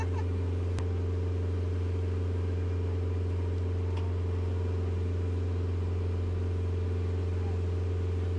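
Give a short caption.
Car engine running at steady, constant revs, a sustained drone.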